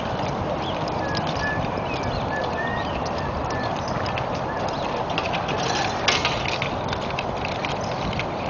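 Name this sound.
horse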